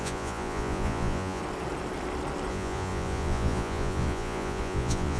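E-scooter rolling along an asphalt road: wind buffeting the action camera's microphone over tyre rumble, with a steady hum and two sharp ticks, one shortly after the start and one near the end.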